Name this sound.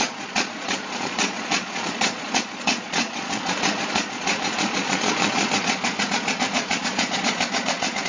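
diesel engine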